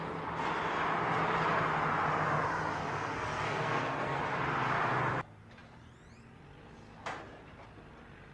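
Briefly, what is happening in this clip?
BMW X6 M's twin-turbo V8 running at track speed.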